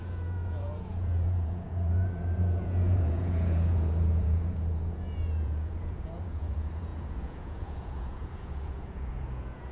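Domestic cat meowing faintly a few times over a low steady rumble that swells between about one and four and a half seconds in.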